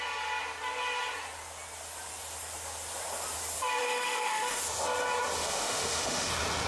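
Horn of an approaching WDP4D diesel locomotive: a blast of about a second and a half, then a louder blast about three and a half seconds in, over a low engine rumble that grows as the locomotive draws alongside. Near the end the rush of the passing train builds.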